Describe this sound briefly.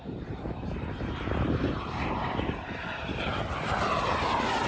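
Turbine jet engine of a 1:4 scale Tomahawk Aviation F-16 model jet making a display pass.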